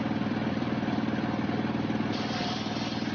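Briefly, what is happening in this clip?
Stationary single-cylinder diesel engine running steadily, belt-driving a circular saw blade that rips through an acacia log.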